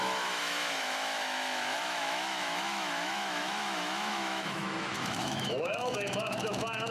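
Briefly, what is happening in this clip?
Supercharged engine of a two-wheel-drive pulling truck running hard under load as it drags a weight sled, first at a steady high pitch.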